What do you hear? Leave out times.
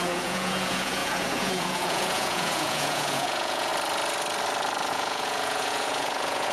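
Vibrating truss screed running on fresh concrete.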